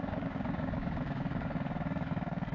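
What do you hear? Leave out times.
Trailmaster Hurricane MB200X minibike's Tillotson 225cc single-cylinder engine running under way on the road.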